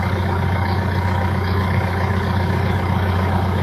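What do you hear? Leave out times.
Tractor engine idling steadily, a constant low hum that holds the same speed throughout.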